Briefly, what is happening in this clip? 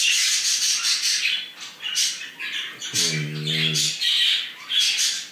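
A dog wriggling on its back against fabric cushions: repeated scratchy rustling and rubbing of fur on cloth.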